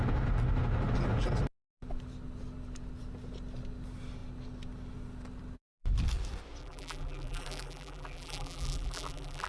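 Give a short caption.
Car driving along a street, heard from inside.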